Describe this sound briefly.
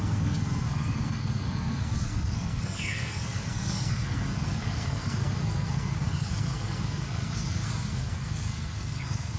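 Outdoor ambience.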